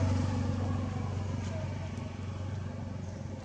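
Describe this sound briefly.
A motor vehicle passing by.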